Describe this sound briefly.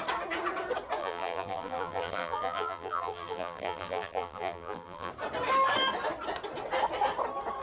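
A flock of hens and roosters clucking and calling over one another, with several louder calls standing out now and then.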